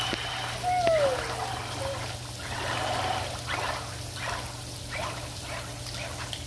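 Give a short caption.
Water splashing and churning as the Hot Wheels RC Terrain Twister's spinning treads paddle it across a swimming pool, rising and falling as it moves.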